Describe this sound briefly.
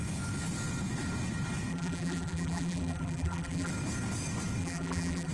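Train running steadily near the crossing: a continuous low rumble with a faint steady high whine over it.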